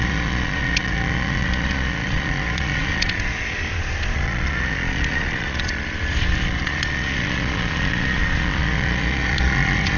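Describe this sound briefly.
Yamaha Grizzly ATV on snow tracks, its single-cylinder four-stroke engine running steadily under load through deep snow.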